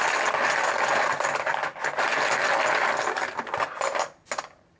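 Dice rattling hard and fast in a shaker cup, stopping about four seconds in with two last clicks as they land.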